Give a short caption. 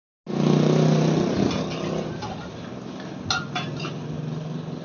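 A steady mechanical hum with a low pitch, starting suddenly and loud.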